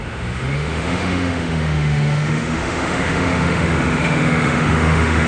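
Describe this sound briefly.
Off-road 4x4's engine revving.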